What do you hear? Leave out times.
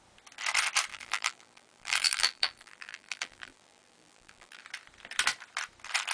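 A 3x3 Rubik's cube turned fast in a timed speedsolve.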